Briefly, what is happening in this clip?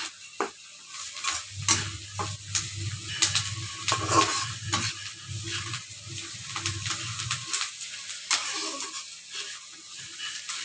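Spatula stirring and scraping chopped onions frying in hot oil in a metal kadhai, with sizzling and repeated scrapes against the pan.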